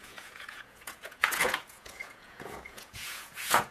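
Soft paper handling noises: short rustles and scrapes as the release paper is peeled off an adhesive foam circle and a small paper banner is moved on the desk, with two brief louder rustles about one and a half seconds in and near the end.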